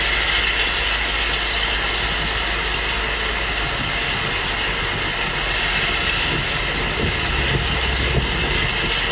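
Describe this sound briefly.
Steady outdoor city background noise with no clear single source.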